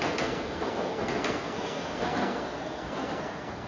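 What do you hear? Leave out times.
R160 subway train with Siemens propulsion pulling out past the platform: a steady rumble of steel wheels on track, with clacks as the wheels cross rail joints and a faint whine above.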